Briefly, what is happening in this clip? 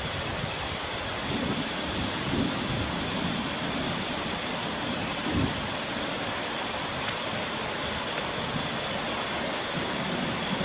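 Crickets chirring steadily in the night, a continuous high-pitched trill with no breaks. Underneath, low rumbling comes and goes, with a few faint clicks.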